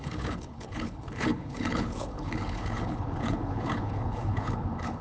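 Sgraffito being scratched by hand: a tool scraping away the top coat of plaster to lay bare a red coloured layer beneath, in short, irregular, repeated scraping strokes.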